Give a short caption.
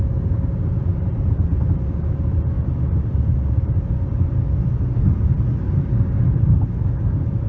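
Steady road and engine noise heard from inside a car travelling at freeway speed: a continuous low rumble with a faint steady hum above it.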